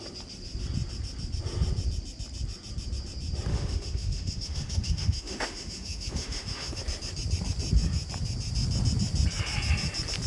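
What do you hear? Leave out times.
A steady, high-pitched chorus of insects with a fast, even pulse, over a low rumble of wind on the microphone.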